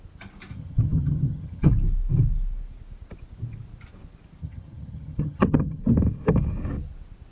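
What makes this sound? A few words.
kayak paddle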